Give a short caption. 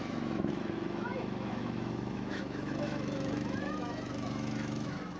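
Ride-on lawn mower engine running steadily as the mower is driven.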